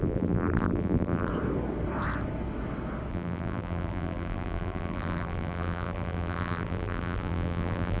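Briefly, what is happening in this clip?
Rushing, rumbling air noise on a freefalling skydiver's onboard camera.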